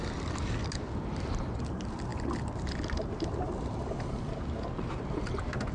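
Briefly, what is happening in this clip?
Steady low rumble of water and wind against the jetty rocks, with scattered light clicks and taps from a spinning rod and reel being handled as a herring is lifted out and the rod set down on the rocks.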